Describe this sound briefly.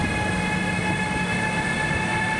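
Freight train headed by an E189 electric locomotive and a De520 diesel locomotive accelerating away.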